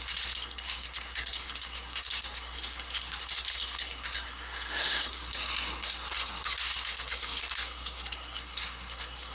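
Computer keyboard being typed on: quick runs of key clicks, thinning to a few scattered keystrokes near the end.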